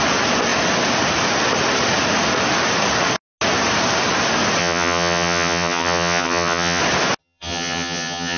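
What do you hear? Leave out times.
Heavy rain pouring steadily onto banana leaves and a thatched roof, a dense even hiss broken by four brief cuts to silence.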